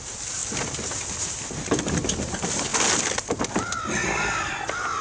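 Dry grass clippings and lawn debris poured from a mower's grass-catcher bag into a plastic recycling bin set up as a funnel over a paper lawn bag. The material makes a steady hissing rustle as it slides and falls, heaviest about two to three seconds in.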